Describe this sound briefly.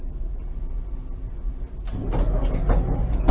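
Konstal 105Na tram with a steady low hum.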